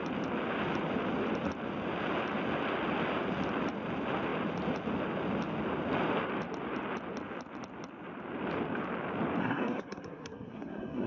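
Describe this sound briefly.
Wind rushing over a helmet-mounted camera's microphone and tyre noise as a 29er hardtail mountain bike is ridden fast along a dirt singletrack.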